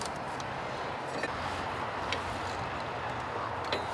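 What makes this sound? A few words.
wrench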